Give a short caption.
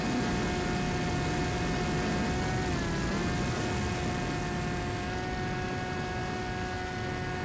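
Model airplane's motor and propeller whining at a steady high pitch, heard from on board, with wind rushing over the camera's microphone.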